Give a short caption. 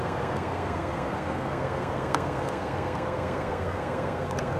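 Steady low rumbling noise of a refinery flaring off gas in a power outage, heard across a neighbourhood.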